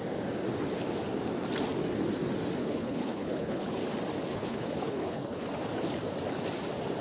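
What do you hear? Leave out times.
Steady rushing of a river flowing over a stony bed, with a few faint clicks.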